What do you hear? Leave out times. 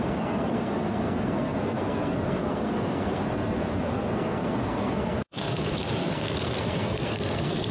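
Steady rushing water of a hill stream.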